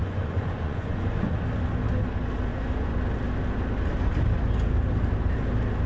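Tour bus running at highway speed, heard from inside the cabin: a steady low rumble of engine and road noise.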